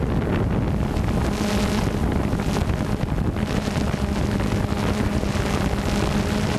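Multirotor drone's electric motors and propellers humming steadily at one pitch, with wind buffeting the microphone.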